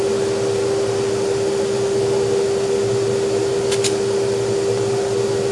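Spacer-application equipment running with a steady motor hum at one constant pitch. A brief sharp click about three and a half seconds in.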